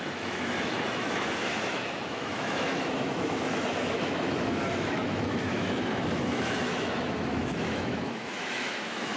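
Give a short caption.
Loud, steady rumble of a Florida East Coast Railway freight train's double-stack container well cars rolling past close by, the steel wheels clicking in a repeating clickety-clack.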